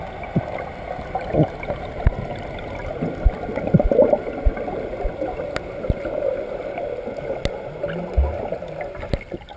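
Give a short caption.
Muffled underwater noise picked up by a GoPro inside its waterproof housing.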